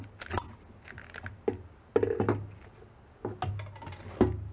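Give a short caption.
Irregular metal clinks, knocks and rattles of tools and fittings as the bolted cover plate of an excavator's hydraulic oil tank is unscrewed and handled.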